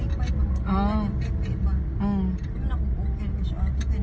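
Steady low rumble of a car's engine and tyres heard from inside the moving car's cabin, with a voice coming in briefly twice, about one and two seconds in.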